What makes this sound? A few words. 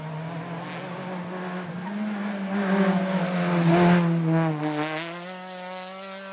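rally car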